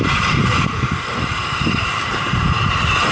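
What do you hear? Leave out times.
SR U Class 2-6-0 steam locomotive moving slowly at low speed, with a steady hiss of steam over low, irregular rumbling.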